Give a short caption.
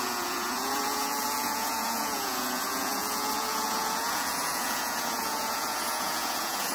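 Homelite 12-amp corded electric chainsaw with a 16-inch bar, running steadily as it cuts through a log of about 12 inches.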